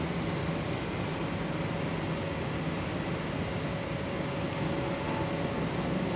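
Steady rumble and hiss of an MTR South Island Line S-train at the station platform, with faint short tones near the end.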